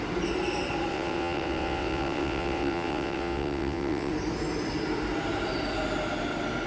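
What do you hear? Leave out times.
Metro train running on the track.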